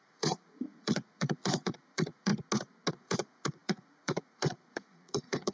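Computer keyboard typing: a run of irregular, quick keystrokes, about three to four a second, with brief pauses between bursts.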